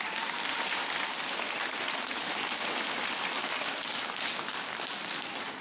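Audience applauding, a dense patter of many hands clapping that tapers off near the end.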